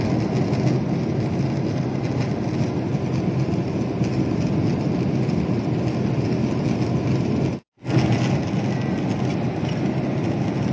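Steady cabin noise of a jet airliner in cruise, the engine and airflow noise heard from a window seat; it cuts out for a moment about seven and a half seconds in, then carries on.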